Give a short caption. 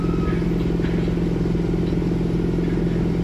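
Steady low drone of heavy container-terminal machinery at a gantry crane working a container train.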